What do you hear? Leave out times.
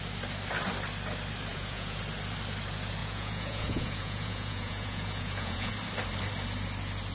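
Water rushing and splashing through a breach in a beaver dam, a steady hiss, over the steady low hum of a small crawler excavator's diesel engine running. A few light knocks stand out now and then.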